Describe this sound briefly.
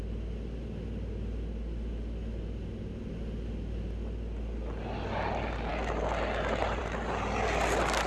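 Avro Anson's twin radial piston engines droning steadily.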